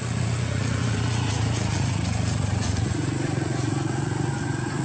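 A steady low engine hum that shifts in pitch about three seconds in, with a thin steady high whine above it.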